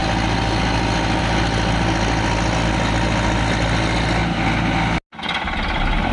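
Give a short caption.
Sonalika tractor diesel engines running steadily under load while a tractor bogged in mud is pulled out with a belt.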